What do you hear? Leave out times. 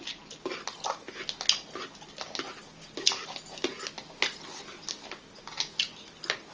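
A spoon scraping and knocking against a plastic bowl, with chewing while eating.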